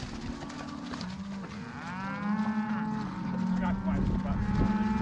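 Cattle bellowing as two of them butt heads in a fight: a long bellow that rises in pitch about one and a half seconds in, then holds steady and grows louder.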